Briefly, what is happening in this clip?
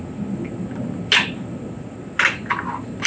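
A series of short, sharp mechanical clicks and clacks, about eight of them in uneven clusters, from hands working a big-bore air rifle between shots.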